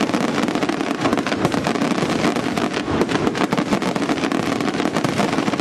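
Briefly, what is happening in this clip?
Aerial fireworks barrage: many shells bursting in quick succession, the reports and crackle running together into one continuous loud rumble without a break.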